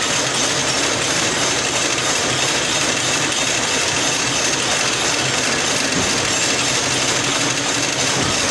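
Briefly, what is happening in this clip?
Automatic barbed wire making machine running steadily at speed, a dense, rapid mechanical clatter.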